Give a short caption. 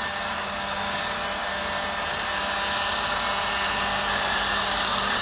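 Roban EC130 800-size electric scale RC helicopter hovering with its main rotor at 1000 RPM head speed.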